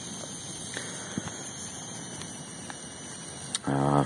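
Campfire of damp logs burning, a steady low hiss broken by a few sharp, scattered pops and crackles.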